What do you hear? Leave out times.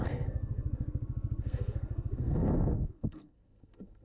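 Bajaj Pulsar NS200's single-cylinder engine idling with a rapid, even pulse.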